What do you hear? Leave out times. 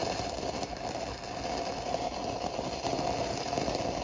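Stick-welding arc of a 3/32-inch 6010 electrode at about 70 amps, crackling steadily as it runs a root pass in the bevel gap of a steel pipe joint.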